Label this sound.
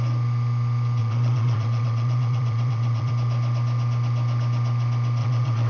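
espresso machine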